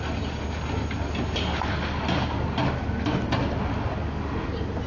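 Outdoor background with a steady low rumble, and a run of sharp clicks or taps about twice a second near the middle.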